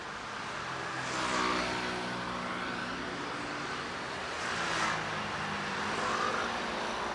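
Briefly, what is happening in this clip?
Road traffic on a busy multi-lane city street: cars and motor scooters driving past close by, one after another, over a steady wash of road noise, with the hum of passing engines swelling and fading several times.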